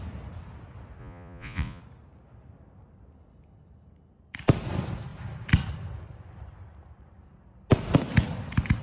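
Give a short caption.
Aerial fireworks bursting overhead in quick succession: sharp bangs, each trailed by hissing and crackling.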